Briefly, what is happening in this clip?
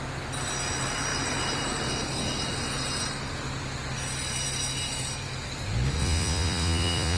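Electric angle grinder grinding a concrete wall.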